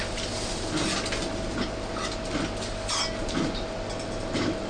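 Chopsticks clinking against a stainless-steel bowl as eggs are beaten: irregular sharp clicks over a steady hum.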